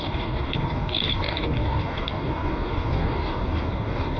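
Bicycle freewheel ticking in short runs while the bike coasts, over a low steady rumble of wind and tyres on the road.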